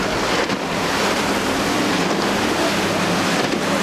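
Rushing spray and waves from a fast outboard-powered center-console boat running through choppy inlet water, with a steady low outboard engine drone underneath and wind noise on the microphone.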